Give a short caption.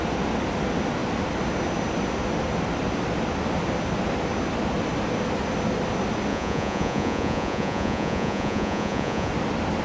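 Silverliner IV electric multiple-unit standing at the platform, its ventilation and air-conditioning blowers running with a steady rushing hum and a faint thin whine.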